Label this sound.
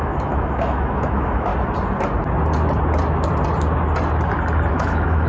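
woodpecker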